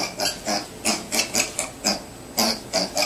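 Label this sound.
animal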